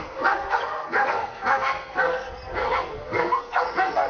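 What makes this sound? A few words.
dog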